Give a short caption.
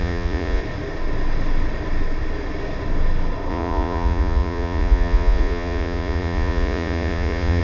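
Wind rushing over a camera mounted outside, low on the side of a Honda Civic at track speed, a steady noise that swells and eases. Under it are the car's 1.8-litre B18C4 four-cylinder engine and tyre noise.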